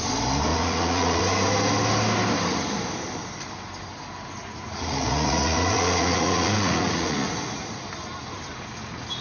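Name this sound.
truck engine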